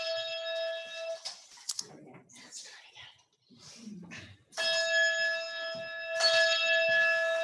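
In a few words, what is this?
singing bowl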